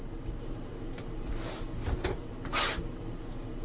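Trading cards being handled on a table, sliding and rubbing against each other and the tabletop: two brief swishes, a little before two seconds in and near three seconds, and a few faint clicks, over a steady low room hum.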